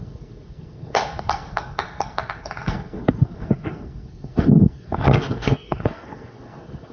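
Irregular clicks, taps and rustling thumps close to the microphone, loudest about four and a half to five and a half seconds in: handling and movement noise as the handheld camera moves against a small dog and its plush toy.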